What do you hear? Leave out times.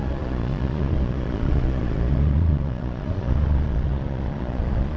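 Steady low rumble of street traffic and engine noise.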